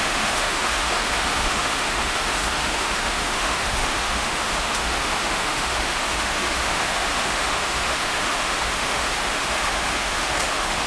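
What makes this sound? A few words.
rain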